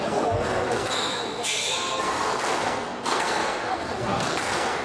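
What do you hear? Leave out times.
Squash rally: the rubber ball repeatedly smacking off racket strings and the court walls, with short high squeaks of shoes on the wooden court floor, all ringing in the hall.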